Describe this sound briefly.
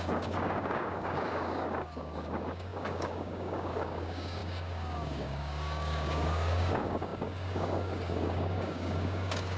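Bobcat 743 skid steer's engine running under load while its root-digger bucket tears a small tree out by the roots.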